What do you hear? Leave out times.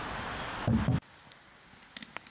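Steady background hiss.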